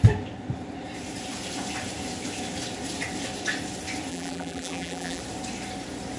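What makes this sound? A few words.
water tap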